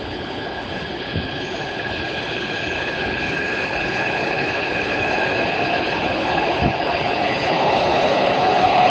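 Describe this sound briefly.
Taipei Metro C371 refurbished train pulling into an underground station and braking to a stop.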